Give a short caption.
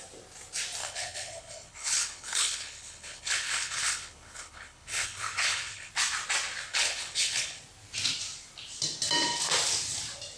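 Small craft scissors snipping through a sheet of glitter craft foam: a series of faint, irregular cuts with light handling of the sheet.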